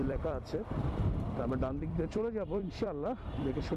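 A man talking in Bengali, with wind and road noise from a moving motorcycle in city traffic underneath.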